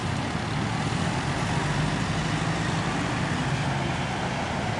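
Steady road traffic, cars and motorbikes passing, with a continuous low engine rumble.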